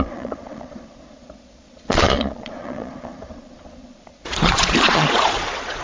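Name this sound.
shotgun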